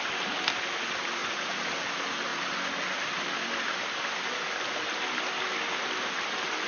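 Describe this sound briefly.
Water spilling over a concrete check dam in several thin falls into the pool below: a steady rushing.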